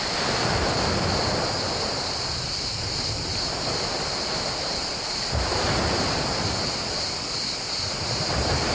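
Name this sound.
sea waves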